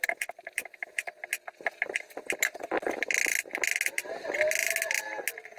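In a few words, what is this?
knife chopping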